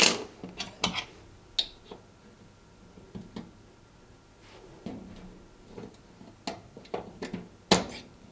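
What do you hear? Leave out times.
Small metal hand tools clicking, knocking and scraping against a cooker's metal side trim and ceramic glass hob top as a rivet is prised out, in scattered sharp clicks with a few louder knocks.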